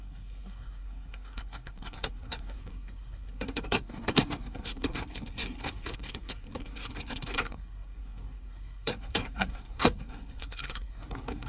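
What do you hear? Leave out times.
Light metallic clicks and clinks of small nuts, screws and a hand tool being handled as nuts are threaded onto mounting screws.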